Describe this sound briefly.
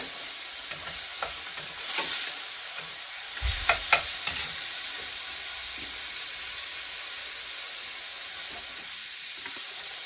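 Mixed vegetables and grape tomatoes sizzling in olive oil in a stainless steel skillet, stirred with a spatula that clacks and scrapes against the pan again and again.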